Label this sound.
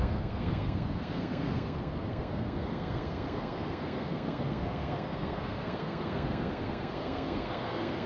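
ocean waves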